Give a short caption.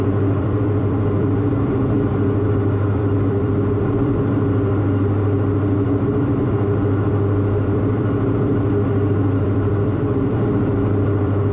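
The twin engines and propellers of a Diamond DA42 running steadily in flight, heard inside the cockpit as an even, unbroken drone.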